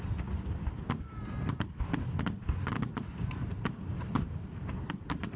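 Fireworks display with aerial shells bursting: many rapid sharp bangs and crackles over a continuous low rumble.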